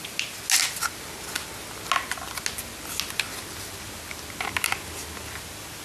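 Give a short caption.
Hard plastic clicks, taps and short scrapes from a Husqvarna 55 chainsaw's chain brake handle being worked into place on its plastic clutch cover, against its metal spring and parts. The sounds come at uneven intervals.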